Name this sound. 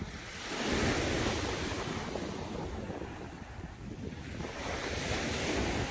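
sea waves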